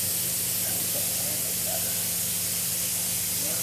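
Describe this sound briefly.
Large-format robotic-arm 3D printer running as its print head lays down a print: a steady loud hiss with a steady low hum underneath.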